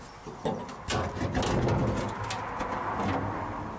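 Steel engine-access panel in a Piaggio Ape's load bed being unlatched and lifted off: a few sharp metal clicks and clunks about a second in, then a lighter scraping as the panel comes away.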